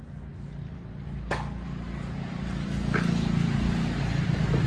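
Low, steady engine hum of a motor vehicle that grows louder over the first few seconds and then holds, with two short clicks from tools being handled.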